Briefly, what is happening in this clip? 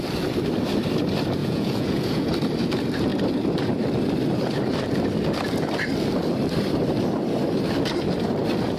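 Steady loud rush of wind buffeting the microphone, mixed with the hiss and scrape of a sledge sliding fast over packed snow on a downhill toboggan run.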